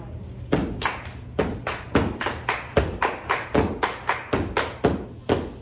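Group of children clapping and slapping their bodies in unison in a step routine. The hits start about a second in and fall in a steady beat of about three to four a second.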